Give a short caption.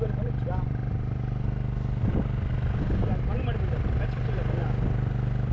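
A small engine on the fishing boat running at a steady idle, a constant low hum throughout. Men's voices call out briefly now and then over it.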